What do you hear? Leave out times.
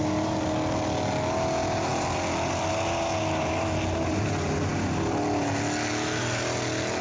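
Mud trucks' engines running loud and revving.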